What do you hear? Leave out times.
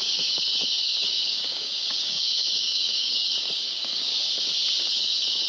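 Rainforest insect chorus.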